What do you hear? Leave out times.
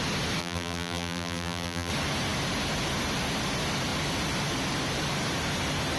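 Steady, loud machinery din of a cotton mill's combing section with a Rieter E 65 comber running alongside: an even, hiss-like noise with no distinct beats.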